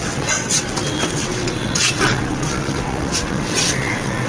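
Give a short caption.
Clothes being pulled off a clothesline: fabric rustling and flapping, with a few short sharp clicks, over a steady rumble of strong wind on the microphone.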